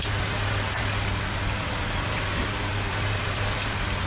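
Close-miked eating sounds: a few short, sharp chewing clicks over a steady low hum.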